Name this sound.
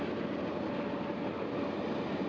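passenger train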